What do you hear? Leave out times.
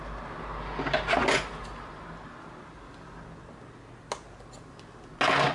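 Small hand tools and metal bag hardware being handled on a work surface.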